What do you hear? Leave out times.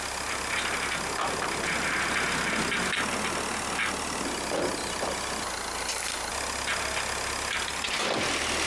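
Small vehicle engine idling steadily, with scattered clanks and clicks of machinery.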